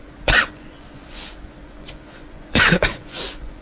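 A man coughing twice, about half a second and about three seconds in, each cough followed by a breath in.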